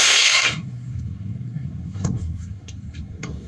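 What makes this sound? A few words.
jigsaw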